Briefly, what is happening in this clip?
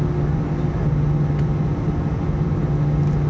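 Airbus A320-200 jet engines at takeoff thrust, heard from inside the cabin during the takeoff roll: a loud, steady drone with a few held hums over a low rushing noise.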